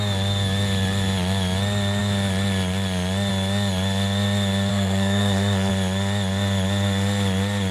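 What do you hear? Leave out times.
Small engine of a CY80 walk-behind power tiller running steadily while its rotary tines churn through dry clods of soil. The pitch wavers slightly as the load changes.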